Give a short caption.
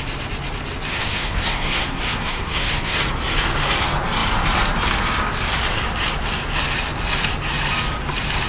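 Mini paint roller loaded with thinned paint rolling up and down a wall: a steady rubbing full of tiny clicks.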